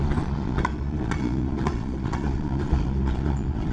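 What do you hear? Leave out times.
Freight train of covered hopper cars rolling past: a steady low rumble of steel wheels on rail.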